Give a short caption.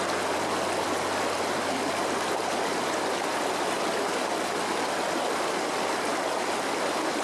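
Shallow rocky stream running steadily, a continuous even rush of water over and between stones.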